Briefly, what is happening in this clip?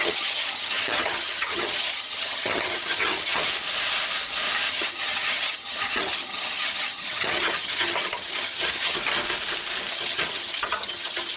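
Fried rice sizzling in a wok while a wooden spatula stirs and scrapes it and the wok is tossed: a steady frying hiss with many short scrapes and knocks.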